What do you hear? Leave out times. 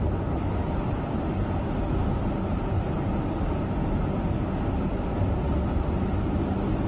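Steady low background rumble with a faint hum, unchanging and without distinct events.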